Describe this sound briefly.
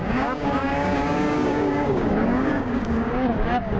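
Racing snowmobile engines revving hard and backing off again and again as the sleds run the course.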